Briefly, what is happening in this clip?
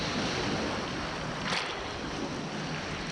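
Rough, churning water of a wave river rushing steadily around the rider, with wind noise on the microphone.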